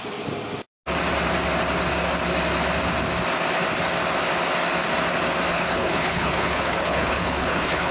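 Fire engine's engine running steadily at a constant pitch, a loud even drone with a low hum, as it drives the pump feeding the hoses laid out from it. The sound cuts out briefly about half a second in.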